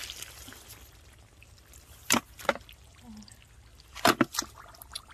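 Shallow muddy water being disturbed: a soft sloshing wash near the start, then a few short, sharp splashes, two about halfway and a quick cluster about a second later.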